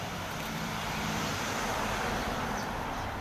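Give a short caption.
Outdoor background noise with small birds chirping now and then.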